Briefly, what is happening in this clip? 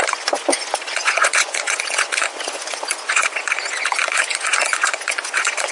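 Rapid, irregular clicks, rattles and scraping as hands work the mount of a hugger ceiling fan at the ceiling, sped up so the handling noises come fast and thin.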